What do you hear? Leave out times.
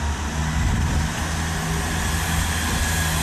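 Double-headed steam locomotives, Royal Scot 46100 and Britannia 70000, running slowly in toward the platform.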